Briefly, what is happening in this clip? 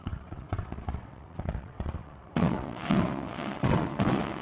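Aerial firework shells bursting: a few scattered pops early.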